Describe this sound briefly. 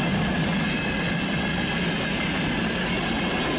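Freight train rolling past: a steady rumble of wagon wheels on the rails with a high ringing note held over it.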